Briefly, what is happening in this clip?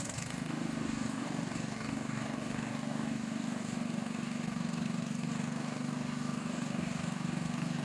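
Lawnmower engine running steadily while pulling a plough through garden soil.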